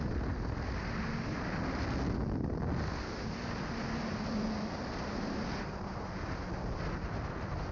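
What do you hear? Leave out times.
Motorcycle engine of a Honda CB1000R under way.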